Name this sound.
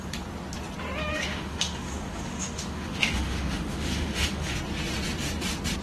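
cat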